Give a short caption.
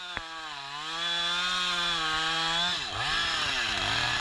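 Two-stroke chainsaw cutting through a poplar trunk, its engine pitch wavering as the chain bites in several long cuts and easing back between them.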